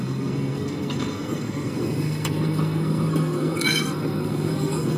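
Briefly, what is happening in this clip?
Steady low rumble of motor vehicle engines running nearby, with a few sharp metal clinks of hand tools and bars against the truck's wheel hubs.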